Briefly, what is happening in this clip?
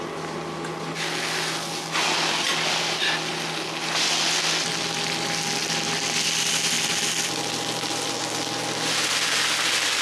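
Food sizzling on a hot teppan griddle as okonomiyaki and yakisoba noodles with cabbage fry.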